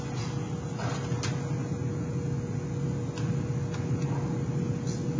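Aviation snips notching sheet-metal duct pieces: a handful of short, sharp metal snips and clicks at irregular intervals. Under them runs a steady low hum with a faint steady tone.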